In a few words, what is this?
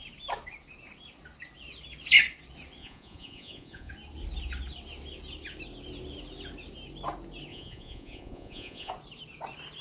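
chicken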